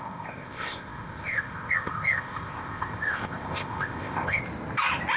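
English bulldog puppies whimpering and yipping: a string of short, high, falling yelps, then two louder yips near the end.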